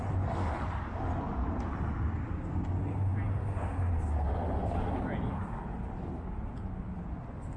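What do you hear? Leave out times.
City street ambience.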